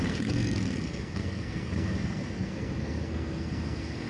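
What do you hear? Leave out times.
Police motorcycle escort riding past.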